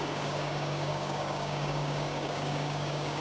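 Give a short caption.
Electric vibrating table for paver-block moulds running steadily: a loud constant hum with dense, even noise over it.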